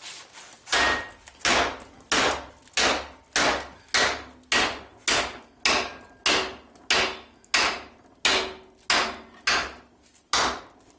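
Hammer blows on a TIG-welded aluminum test plate clamped in a bench vise, beating it over in a bend test of the weld. It is a steady run of about sixteen sharp strikes, roughly one every 0.6 seconds, each ringing briefly.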